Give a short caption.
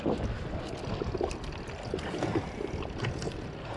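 Mountain bike ride down a rocky trail recorded on a rider-mounted action camera: wind buffeting and rumbling on the microphone, rising and falling in waves, with many sharp clicks and clatter from the bike jolting over rock.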